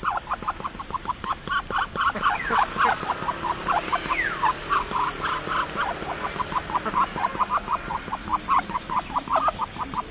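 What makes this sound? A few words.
animal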